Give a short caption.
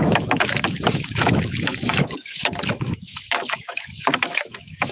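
Water splashing and knocking around a small paddled boat, with irregular short splashes and knocks.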